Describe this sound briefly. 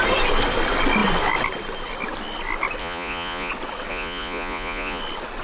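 A night chorus of frogs: short croaking calls repeated rapidly and evenly, over a steady high-pitched tone.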